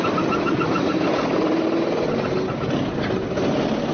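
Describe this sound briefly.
A go-kart's small petrol engine running steadily at speed, with wind noise.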